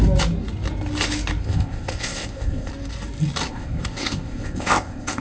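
A small postal packet being torn open by hand: short rips and crinkles of the packaging, half a dozen or so, with rustling between them.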